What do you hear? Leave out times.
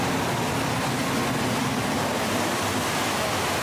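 Steady rush of water around a ride boat in a dark indoor flume, with indistinct voices.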